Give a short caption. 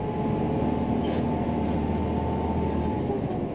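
Isuzu NQR medium bus under way: its diesel engine runs steadily with a low drone and a thin whine.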